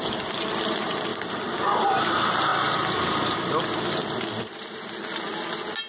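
Busy street-stall ambience: people talking, over a low engine-like rumble that drops away about two-thirds of the way through. Under it is the sizzle of diced potatoes and a burger bun frying in oil on a flat iron griddle.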